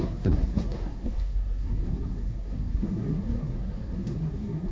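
A few sharp knocks as someone steps up onto a fishing boat's deck in the first second, then a steady low rumble of wind buffeting the microphone.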